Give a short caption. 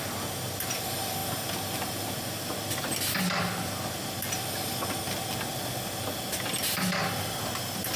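Uhlmann C 130 carton-packing machine cycling slowly.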